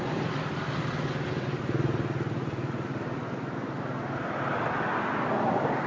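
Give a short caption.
Motor traffic passing by. A steady low engine hum is joined by a run of vehicles that each swell up and fade away, about four or five passes.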